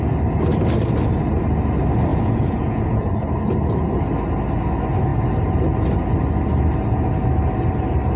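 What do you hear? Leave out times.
A motor vehicle driving along a highway, a steady mix of engine and tyre noise.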